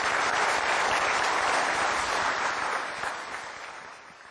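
Audience applauding, dense clapping that fades away over the last couple of seconds.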